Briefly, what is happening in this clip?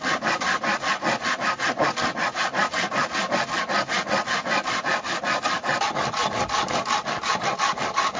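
Hand saw cutting through a thick green bamboo pole in quick, even back-and-forth strokes.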